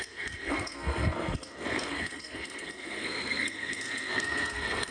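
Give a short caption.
Several small electric desk fans running at once with makeshift blades: motor hum with rattling and clicking from the blades and guards.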